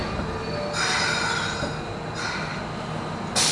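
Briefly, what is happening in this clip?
Interior running sound of an Osaka Municipal Subway Series 10 train car: a steady rumble of wheels and running gear with faint whining tones and some wheel squeal.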